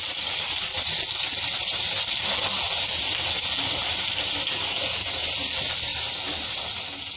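Breaded chicken nuggets deep-frying in hot oil: a faint, steady sizzle with many small scattered crackles and pops.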